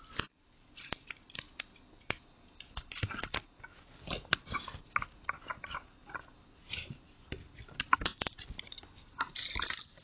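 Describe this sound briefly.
Cheap adhesive tape being pulled off its roll and torn in many short, irregular rips, with handling noises in between.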